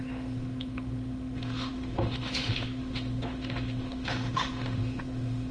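A picture book being handled, with a few short paper rustles and a sharp knock a little over two seconds in, over a steady low hum.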